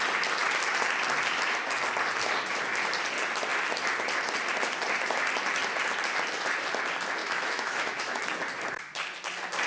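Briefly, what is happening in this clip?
Audience applauding.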